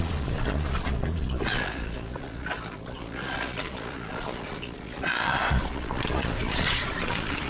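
Low rumble of wind and water on the microphone aboard a small boat at sea, with a few short scrapes and knocks from the rod and reel being handled during a fish fight; the loudest comes about two-thirds of the way in.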